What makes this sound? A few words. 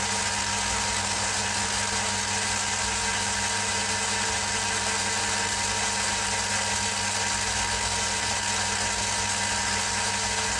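lathe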